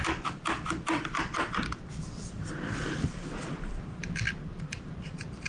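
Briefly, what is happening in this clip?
Small hard clicks and scrapes of a red dot sight's mount being pushed and worked along a shotgun's Picatinny rail, where it sticks and won't slide.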